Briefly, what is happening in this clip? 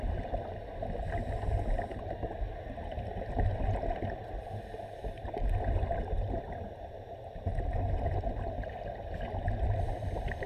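Muffled underwater water noise heard through a camera's waterproof housing, gurgling and sloshing.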